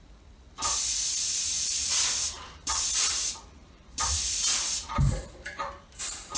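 Pneumatic balancer hissing air in about six separate bursts, the longest about a second and a half, as a 75 lb load of weight plates is raised and lowered with its hand control. A low thump about five seconds in is the loudest moment.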